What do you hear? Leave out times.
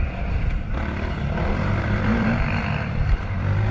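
Motocross bike engine heard from on board, revving up and down as the rider works the throttle around the track.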